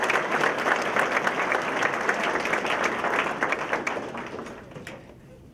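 Audience applauding, a dense run of many hands clapping that fades away over the last second and a half.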